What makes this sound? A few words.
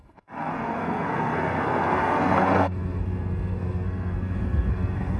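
car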